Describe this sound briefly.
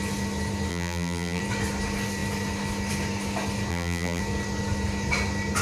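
Kitten crunching dry kibble.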